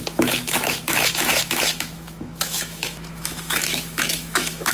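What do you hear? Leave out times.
Damp baking soda and citric acid powder being stirred and pressed in a plastic mixing bowl: a run of irregular gritty scrapes and crunches.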